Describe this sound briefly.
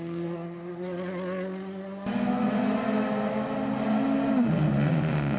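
Rally1 cars, a Ford Puma Rally1 among them, driven hard: their turbocharged four-cylinder engines climb in pitch through quick upshifts and drop back on braking. Several separate passes are cut together, with sudden changes between them.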